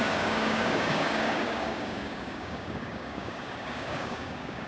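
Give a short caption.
Aizu Railway AT-600/AT-650 diesel railcars pulling away.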